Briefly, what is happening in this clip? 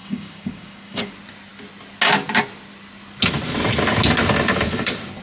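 A metal lathe scroll chuck being tightened on a drill bit with its chuck key: small scattered clicks.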